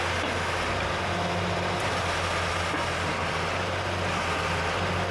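John Deere 6059T six-cylinder turbo diesel of a Lemco 15000 log loader running steadily as the hydraulic boom and grapple are worked, with two brief knocks about half a second and three seconds in.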